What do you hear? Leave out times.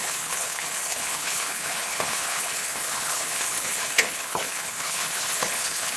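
Chicken pieces sizzling in hot oil in a nonstick wok while a wooden spatula stirs them, knocking and scraping against the pan a few times.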